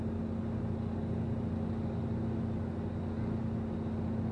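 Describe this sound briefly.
Han River cruise boat's engine running steadily, heard on board as a constant low rumble with a steady hum.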